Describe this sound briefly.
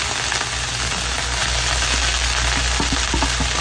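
Canned tuna and diced onion sizzling in a frying pan, with a wooden spatula knocking and scraping now and then as the food is stirred.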